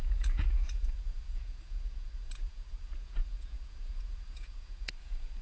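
Low, steady rumble of wind buffeting a small action-camera microphone, with scattered light clicks and taps from walking.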